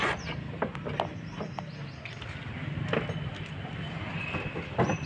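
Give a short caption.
Irregular metallic clicks and knocks of hand tools working on bolts and brackets at a car's front end, over a steady low hum.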